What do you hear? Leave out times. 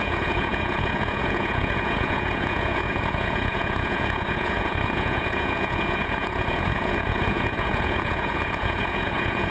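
Kubota tractor's diesel engine running steadily while driving a rotary cutter (bush hog) through grass.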